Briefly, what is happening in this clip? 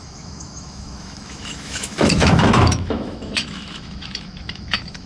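Clinks, clicks and knocks of tools and parts being handled.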